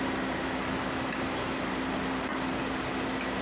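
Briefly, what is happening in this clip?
Ramen-kitchen background noise.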